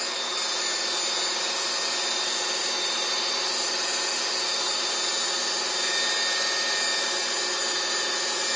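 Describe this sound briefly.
Electric RC helicopter's motor and gearing spooling up a Vario two-bolt five-blade rotor head.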